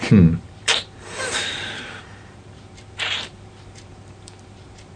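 A man's short hum, followed by breath sounds: a sharp, short one, a longer one over about a second, and another short one about three seconds in.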